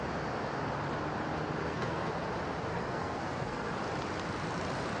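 Steady road traffic noise from cars and vans passing on a multi-lane avenue below, a continuous rush of tyres with a low engine hum under it.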